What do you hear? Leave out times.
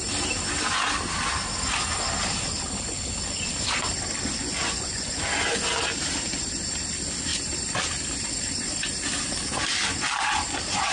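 Steady high insect trilling.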